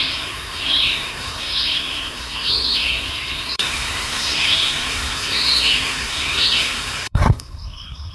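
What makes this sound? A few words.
birds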